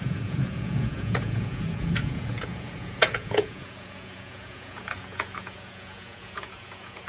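Plastic top shell of a Zanussi vacuum cleaner being lifted off and laid aside by hand: rubbing and scraping of the housing for about three seconds, then several sharp plastic clicks and knocks, the loudest about three and a half seconds in, followed by a few faint ticks.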